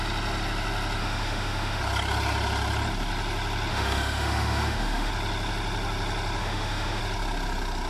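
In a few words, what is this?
tractor engine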